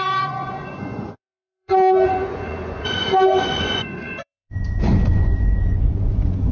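Two train horns in turn: an X'trapolis 100 horn sounds for about a second and a half, then after a brief gap a Siemens Nexas horn sounds for about two and a half seconds, its tones shifting partway through. From about four and a half seconds in, a low rumble with a steady high beep lasting about a second, the X'trapolis 100 door open/close chime.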